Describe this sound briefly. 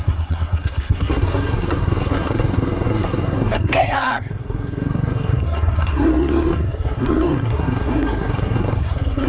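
Modified Honda EX5 underbone motorcycle's small single-cylinder four-stroke engine running loud and close as the bike rides off on a test ride.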